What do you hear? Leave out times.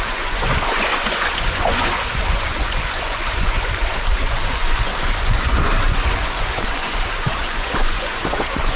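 River water running and rippling over rocky shallows, with an uneven low rumble underneath and a few faint knocks.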